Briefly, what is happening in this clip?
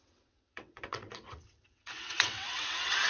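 A few handling clicks and knocks.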